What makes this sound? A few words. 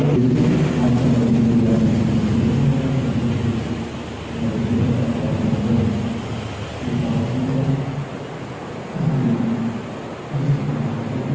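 chanting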